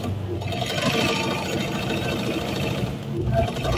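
All-metal household zigzag sewing machine running steadily, stitching through fabric.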